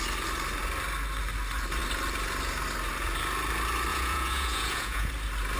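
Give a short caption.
Go-kart engine running hard on track, recorded on board, its note dropping briefly and picking up again several times as the kart takes a series of corners, over a heavy low rumble.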